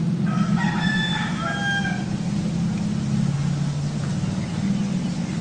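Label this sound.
bird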